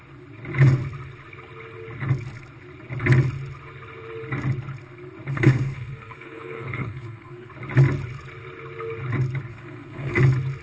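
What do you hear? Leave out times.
Rowing shell under way at a steady stroke.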